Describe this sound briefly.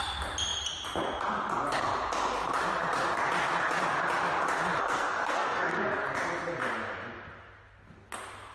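Table tennis ball clicking off paddles and the table in a series of rallies, with short gaps between points.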